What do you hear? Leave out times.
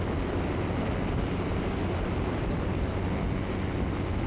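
Paramotor engine and propeller running steadily at flight power, a constant drone with rushing air noise over it.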